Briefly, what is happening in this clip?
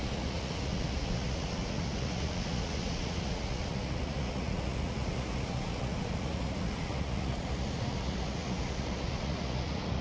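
Steady roar of Niagara Falls, an even rush of falling and churning water with no breaks.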